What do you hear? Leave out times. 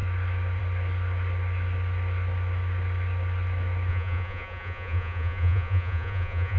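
Steady low hum with faint hiss and a few faint high steady tones, unchanging throughout; no speech.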